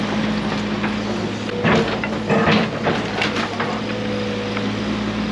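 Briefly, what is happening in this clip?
Case CX160C excavator's diesel engine running steadily while the machine tears apart a wooden house, with repeated cracking and crashing of splintering lumber and falling debris.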